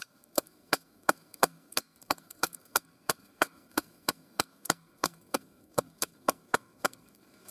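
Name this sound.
bow saw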